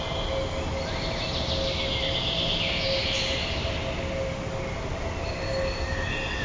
Abandoned soviet rocket base
Inside the rocket tunnel